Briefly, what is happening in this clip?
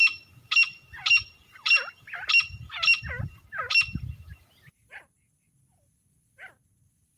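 Caged female grey francolin (teetar) calling.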